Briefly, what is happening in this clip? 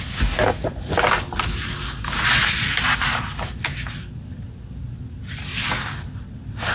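Sheets of printed paper being handled and slid over one another on a tabletop: irregular rustles and scrapes.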